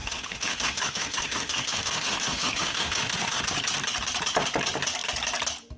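Metal wire whisk beating two eggs in a stainless steel bowl: a fast, steady clatter of wires against the metal that stops near the end.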